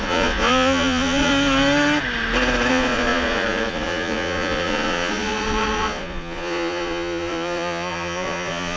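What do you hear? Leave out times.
Off-road vehicle engine running hard under throttle while riding over sand dunes, heard from the rider's helmet. Its pitch climbs and drops again several times as the throttle is opened and eased or gears are changed.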